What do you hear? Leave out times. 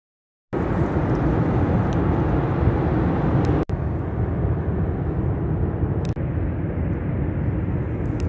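Cheap battery-powered New Bright toy RC buggy driving over rough concrete pavement: a steady rolling rattle of its plastic wheels and electric motor, with a few sharp knocks and scrapes as it bumps over cracks and edges.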